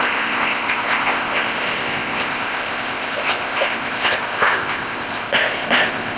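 Electric-locomotive-hauled freight train rolling slowly through the yard, its wheels knocking over rail joints and points about six times in the second half, over a steady hiss.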